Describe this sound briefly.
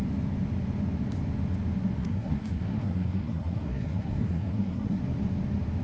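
John Deere S780 combine (473 hp) heard from inside its cab while harvesting corn: a steady, loud low drone of the engine and threshing machinery.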